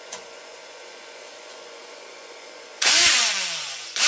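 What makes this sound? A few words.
angle grinder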